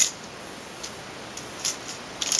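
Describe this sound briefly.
Plastic toys on a baby's activity jumper clicking and clacking as the baby handles them.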